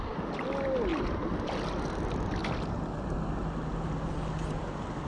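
Steady rush of river current with wind buffeting the microphone, broken by a few faint clicks.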